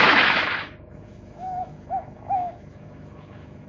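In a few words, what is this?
owl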